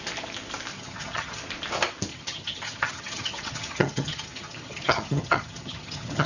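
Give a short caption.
Eggs frying in hot oil in a skillet: a steady sizzle with sharp crackles and pops.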